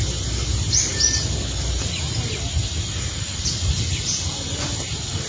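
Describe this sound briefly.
Steady low outdoor background noise, with a few short high bird chirps.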